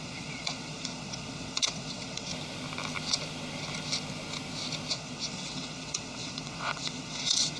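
Scattered small clicks and ticks of fingers working a thin antenna cable into its groove in a Nexus 5's plastic frame, with a short cluster of clicks near the end over a faint steady hum.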